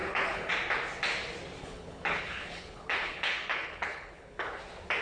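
Chalk writing on a chalkboard: a quick, irregular series of sharp taps and short scrapes as characters are written, with a brief pause about one and a half seconds in.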